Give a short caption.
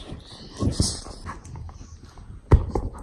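Border collie panting and mouthing a rubber toy ball.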